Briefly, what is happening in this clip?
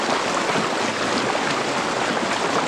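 Steady rushing water like a flowing stream, an even hiss with no breaks or changes.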